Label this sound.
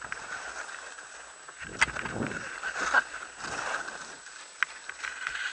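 snow sliding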